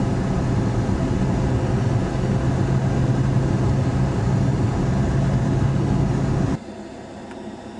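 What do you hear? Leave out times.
Car engine and road noise heard from inside the vehicle.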